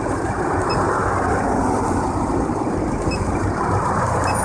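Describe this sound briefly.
Rover Mini Cooper 1.3i's four-cylinder A-series engine idling steadily at about 850 rpm, fully hot, through a stage 3 long-centre-branch manifold and stainless rear exhaust.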